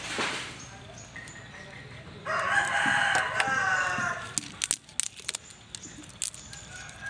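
A rooster crows once, a call of about two seconds starting about two and a half seconds in, the loudest sound here. A short hiss comes at the very start, and after the crow a run of sharp clicks and snaps.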